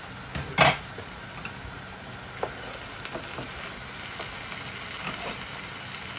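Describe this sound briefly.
Jackfruit-seed curry frying and sizzling in a pot while it is stirred.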